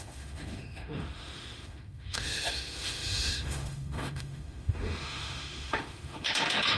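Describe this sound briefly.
Hand ratchet clicking in quick runs as the new wheel hub's mounting bolts are turned in, with a few sharp metal clanks of the tool and bolts.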